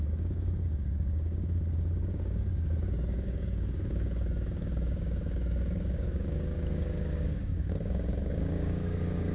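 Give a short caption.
Quad (ATV) engines running close by in deep mud, with a strong low steady note.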